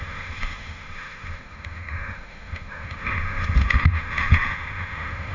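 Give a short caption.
Powder snow hissing steadily under a downhill descent, heard through a helmet-mounted camera.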